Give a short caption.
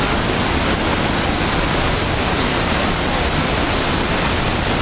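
The Rhine Falls, a large waterfall, rushing at close range: a loud, steady wash of falling water that does not let up.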